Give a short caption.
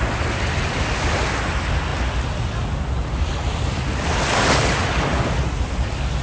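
Surf washing onto a sandy beach, with wind rumbling on the microphone.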